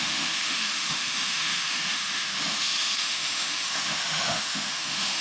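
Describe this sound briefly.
Campfire embers hissing and sizzling steadily as they are doused with water to put the fire out, with a few faint crackles.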